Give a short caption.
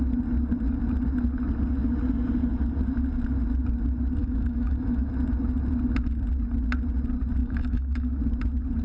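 Steady rumble of wind and road noise on a bicycle's handlebar-mounted camera while riding beside city traffic, with scattered light clicks.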